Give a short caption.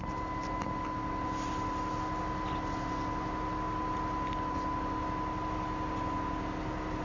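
Heavy diesel truck engine running steadily.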